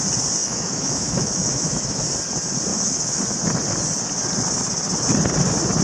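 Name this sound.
insects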